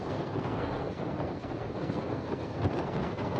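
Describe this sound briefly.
Wind buffeting the microphone over the steady running noise of an express passenger train at speed, heard from an open coach door.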